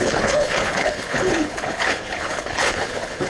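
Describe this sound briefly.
Footsteps on a sandy, gravelly trail.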